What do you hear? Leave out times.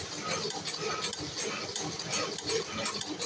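Spring-coiling machine running, making a steady, quick, rhythmic mechanical clatter as it forms small compression springs from wire.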